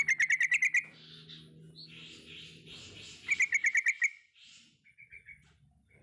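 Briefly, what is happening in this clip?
Yellow-vented bulbul calling.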